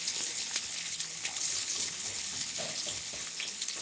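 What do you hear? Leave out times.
Freshly added chopped onion sizzling in hot oil in a black wok, with scattered crackling pops. The sizzle slowly fades as the onion settles into the oil.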